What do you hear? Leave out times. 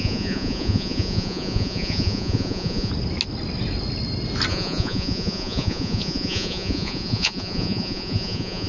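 Insects droning steadily at a high, even pitch, with faint short chirps scattered through and a low rumble underneath. Four sharp clicks stand out briefly.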